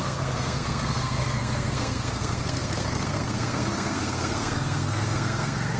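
Cruiser motorcycle engine running steadily at low speed, its note dipping slightly near the end.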